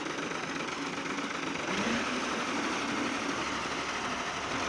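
Fiat 480 tractor's three-cylinder diesel engine running steadily, growing a little louder about two seconds in.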